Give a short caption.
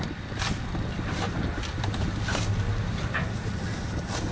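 An engine running steadily with a low hum. Over it come scattered knocks and thumps of cardboard boxes being lifted off a pallet and handed along on a boat deck.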